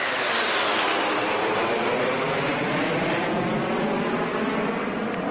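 Jet noise from a formation of JASDF Blue Impulse Kawasaki T-4 jets with twin turbofans. The noise is loud and steady, with a whine that falls in pitch as the jets pass overhead and draw away.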